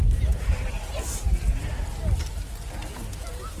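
Icelandic sheep bleating in a crowded sorting pen, among faint voices, with a low rumble that is loudest at the very start.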